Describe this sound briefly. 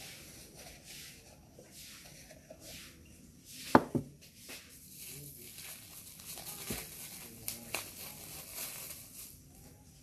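Kitchen handling sounds while measuring flour for a cake batter.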